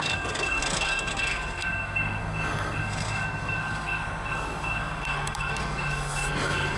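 A railroad bell ringing steadily at about two strokes a second, over the low rumble of an approaching diesel freight locomotive that grows louder after about six seconds. A brief louder swell comes near the end.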